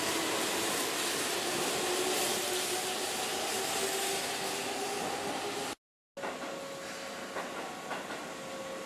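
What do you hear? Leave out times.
Keihan electric train pulling out of the station.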